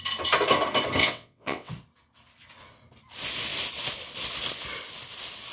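Dishes and utensils clattering on a kitchen counter for about a second, then a single knock. About three and a half seconds in, a steady hiss starts.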